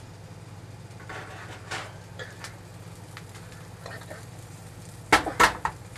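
Metal broiler pan clattering as it is lifted out of the oven and set down on the stove: a few light knocks, then two sharp, loud clanks toward the end. A steady low hum runs underneath.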